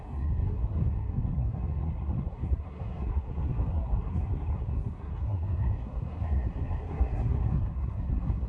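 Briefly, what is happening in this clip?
MLW-built CP 1557 diesel locomotive, its turbocharged Alco 251 engine running steadily as it hauls the train, heard from a coach window together with a heavy rumble of the moving train and the clickety-clack of wheels over the rail joints.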